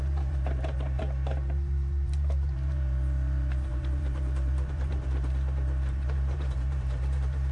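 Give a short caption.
Skid steer's diesel engine running steadily under work, with scattered metallic clanks and rattles from the machine.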